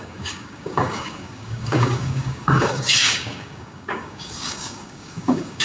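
A few scattered knocks and light clinks of small objects set down and handled on an altar, with cloth rustling, and one brief hiss about two and a half seconds in.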